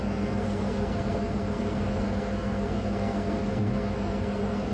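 Steady machine hum with a constant low tone, and a soft low bump about four seconds in.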